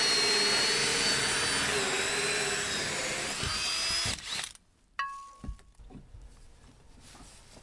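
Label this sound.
cordless drill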